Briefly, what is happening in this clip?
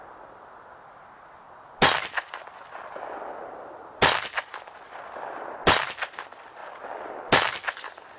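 Ruger Mini-14 semi-automatic rifle in 5.56/.223 firing ten shots.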